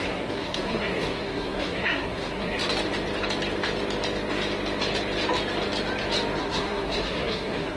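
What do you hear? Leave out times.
Aquarium equipment running: a steady hum with a fine, irregular crackle of moving water and bubbles.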